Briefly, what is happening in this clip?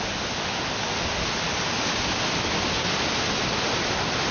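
Steady rush of ocean surf mixed with wind on the camera microphone.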